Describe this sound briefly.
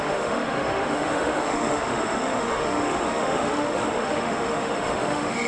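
A JR 300 series Shinkansen train rolls slowly along a station platform to a stop, with a steady rush of running noise.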